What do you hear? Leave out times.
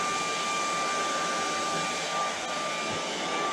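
Handheld blow dryer running steadily, a rushing of air with a steady whine over it, blowing wet poured acrylic paint across a canvas.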